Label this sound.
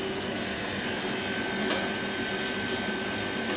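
machinery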